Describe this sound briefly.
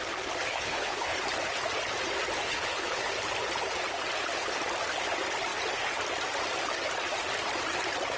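Shallow brook running and splashing over rocks in small cascades: a steady, even rush of water, bright and hissy, with little deep rumble.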